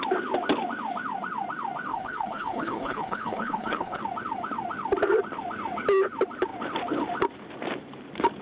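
Police car siren in a fast yelp, sweeping up and down about three times a second, which stops about four and a half seconds in; a few clicks and knocks follow.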